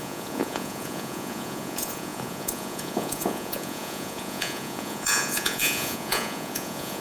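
Cutlery clinking and tapping on dinner plates as people eat. Scattered light clinks, with a burst of several sharper, louder clinks about five and a half seconds in.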